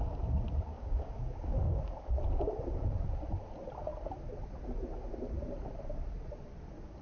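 Muffled underwater water noise through a waterproof camera housing: low rumbling surges of moving water that swell and fade every second or so. Near the end a louder rush of water begins.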